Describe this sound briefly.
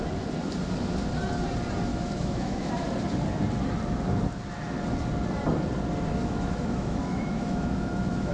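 Blower of an enclosed wind booth running steadily, a continuous rush of air with paper pieces whirling and fluttering inside the clear walls, and a steady whine coming and going above it.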